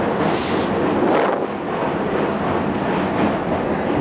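R-68 subway train running on the tracks across a steel bridge, heard from inside the front car: steady, loud noise of wheels on rail and the moving car.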